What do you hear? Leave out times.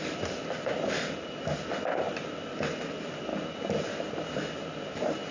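Pizza dough being kneaded by hand on a floured, plastic-covered worktop.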